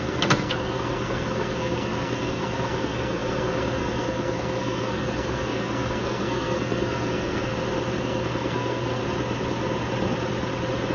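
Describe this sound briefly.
Shop hydraulic press being worked to press down an automatic-transmission overdrive unit: a steady machine hum.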